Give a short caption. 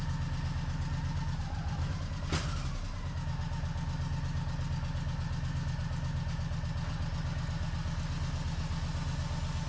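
Motorcycle engine running steadily at low revs.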